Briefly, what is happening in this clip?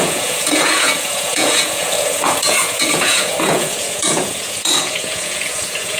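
Sliced onions sizzling in hot oil in a pressure cooker pot, with a ladle scraping and clicking against the metal as they are stirred.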